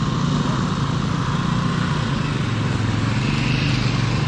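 Single-cylinder-style motorcycle engine thumping along steadily at low speed, heard from the rider's own bike as it picks its way over rough ground.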